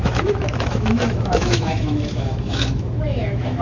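Paper seed packets rustling and flicking as they are pulled from a store rack and thumbed through by hand, a run of short crisp sounds. Faint voices and a steady low hum sit underneath.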